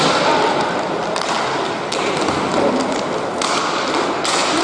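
Hockey game play at the rink: a steady hiss of rink noise with a few sharp taps and knocks from sticks, puck and boards, the clearest about a second and a half, two seconds and three and a half seconds in.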